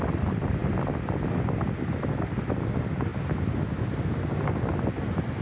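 Typhoon-driven storm surf breaking and washing up the beach in a loud, continuous rumble, with strong wind buffeting the microphone.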